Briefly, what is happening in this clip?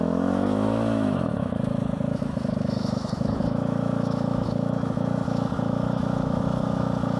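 Honda FourTrax ATV's single-cylinder engine running under way.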